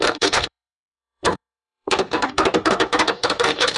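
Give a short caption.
Small magnetic balls clicking and snapping together in rapid runs of sharp clicks, in several quick bursts with short silent pauses between.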